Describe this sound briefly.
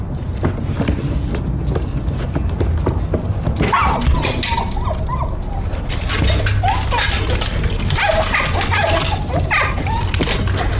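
A small mechanical robot dog's yips and whimpers among many light metallic clicks and clanks.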